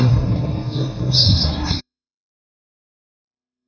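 A sharp click and handling noise as the phone camera is moved, with birds chirping and a low steady hum behind. The sound cuts off abruptly to dead silence about two seconds in.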